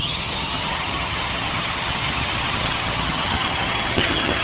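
Robbe Blue Arrow XL radio-controlled model helicopter spinning its rotor on the ground: a high motor whine that rises in pitch at the start, then holds steady over the rush of the rotor blades.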